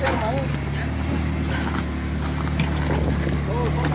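Jeep Wrangler Unlimited's engine running steadily at low revs as it crawls over boulders, with a few faint knocks from the rocks.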